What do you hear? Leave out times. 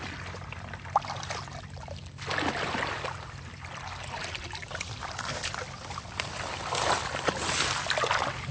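Water sloshing and splashing in irregular surges as a woven bamboo basket is scooped through shallow, weedy water, with water trickling out through the weave.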